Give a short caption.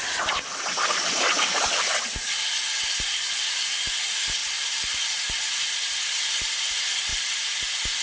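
Plasma cutting torch on a CNC plasma table cutting 1/8-inch aluminum plate.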